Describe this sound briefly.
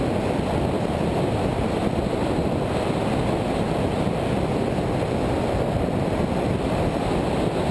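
Steady rushing noise of a Multiplex EasyStar II electric RC plane in flight, picked up by the GoPro on board: air rushing past and the propeller running.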